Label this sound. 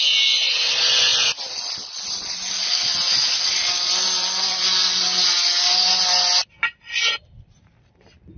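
angle grinder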